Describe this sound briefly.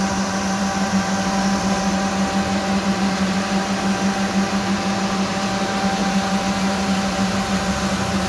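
A concrete paving machine's bank of electric motor-driven needle vibrators running steadily in fresh concrete, giving a continuous hum on one strong low tone.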